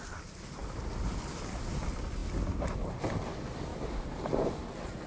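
Wind buffeting the microphone over the low rumble of a trail motorcycle on a dirt track, with a few short knocks from about three seconds in.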